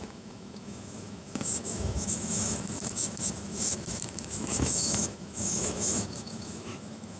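Scratchy rustling with sharp light clicks, from about one and a half seconds in until about six seconds in.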